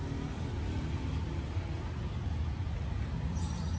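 Street traffic: a steady low rumble of passing vehicles, with faint voices in the background and a short hiss near the end.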